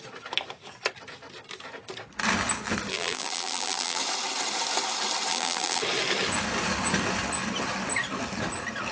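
1930s Dienes 915 manual conical burr coffee grinder grinding coffee beans at its finest setting, burrs just touching. A few light clicks, then from about two seconds in a dense, steady grinding noise as the crank is turned, with faint regular ticks about twice a second in the later part.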